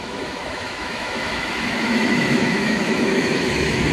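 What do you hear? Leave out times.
A freight train hauled by a Newag Dragon 2 (E6ACTa) electric locomotive rolls past, its wagons clattering over the rail joints.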